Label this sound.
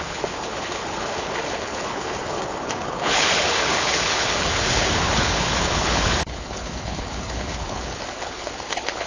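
frying pan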